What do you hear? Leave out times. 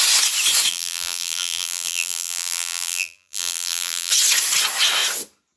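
Compressed air hissing from a blow gun in three sharp on-off bursts, aimed into a riding-mower engine.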